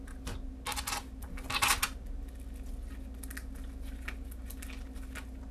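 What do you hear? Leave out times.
Slime mixed with clay being squeezed and stretched by hand, giving irregular squishy pops and crackles.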